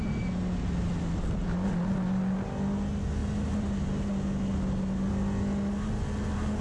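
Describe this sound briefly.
Opel Kadett GT/E historic race car's engine under hard racing, heard from inside the stripped cockpit. The revs climb and drop over and over with the gear changes.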